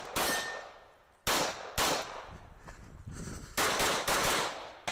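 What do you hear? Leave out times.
Rapid semi-automatic pistol fire in a practical-shooting stage: about two dozen sharp shots in quick strings of pairs, with brief pauses between strings.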